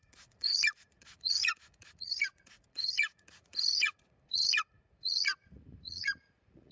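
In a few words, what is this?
bird of prey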